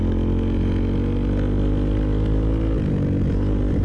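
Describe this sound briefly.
Motorcycle engine running under way, its pitch repeatedly rising as it accelerates and falling back as the throttle eases or it shifts gear.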